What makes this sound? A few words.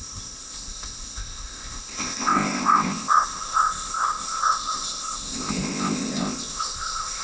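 crow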